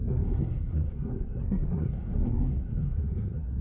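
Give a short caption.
Manchester Metrolink tram running along the track: a steady low rumble of wheels on rail.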